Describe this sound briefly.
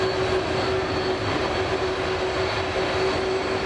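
Boeing 747-400's four jet engines running at taxi power as the airliner rolls slowly past.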